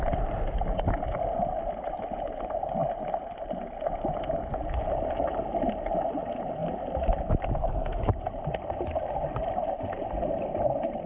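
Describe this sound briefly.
Steady drone and rush of a boat under way at sea, with water washing along the hull.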